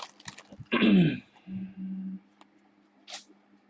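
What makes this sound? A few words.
card pack wrapper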